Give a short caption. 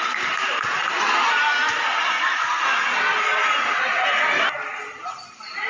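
Players and spectators shouting and cheering over one another, with sharp hits and thuds of a volleyball on a concrete court, echoing under a large roof.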